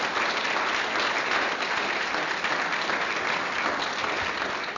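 Audience applauding at the end of a talk: dense, steady clapping that tapers off at the very end.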